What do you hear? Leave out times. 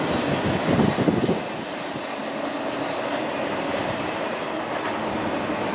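Freight train cars rolling past on curved track, steel wheels squealing and clattering over the rails.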